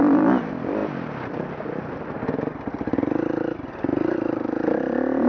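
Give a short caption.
KTM 350 SX-F motocross bike's single-cylinder four-stroke engine being ridden hard on a dirt track.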